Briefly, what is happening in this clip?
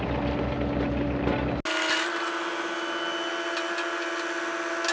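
Tracked excavator's diesel engine running steadily while the machine carries a set of skid steer pallet forks.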